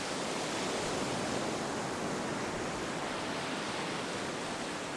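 Sea surf breaking on a sandy beach: a steady wash of waves.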